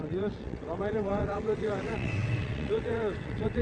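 A person's voice talking in short phrases over a continuous low rumble of road and wind noise, as from riding in traffic.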